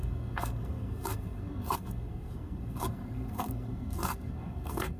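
Kitchen knife chopping cabbage finely on a wooden cutting board: about eight sharp knocks of the blade hitting the board, roughly one every half second or so, with a short pause near the middle.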